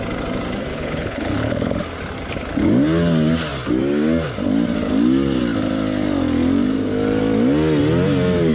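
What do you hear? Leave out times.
Enduro dirt bike engine revving up and down in repeated surges as the rider works the throttle over rough ground.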